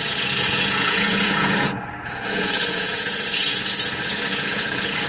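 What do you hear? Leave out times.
Gouge cutting into dry spalted birch spinning on a wood lathe while the bowl's inside is hollowed.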